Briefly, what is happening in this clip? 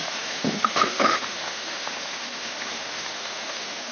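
Whole spices, dried red chillies and garlic sizzling steadily in hot sunflower oil in a wok as a wooden spatula stirs them.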